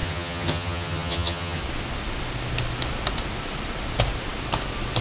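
Irregular clicking from a computer being operated by hand, about a dozen short clicks spread unevenly over steady background noise.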